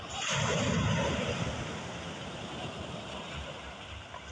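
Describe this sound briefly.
Waves breaking and washing over a pebble beach.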